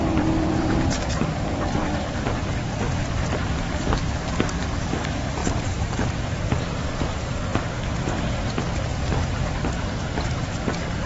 R. do Monte da Poça, Portugal - sound walking the dog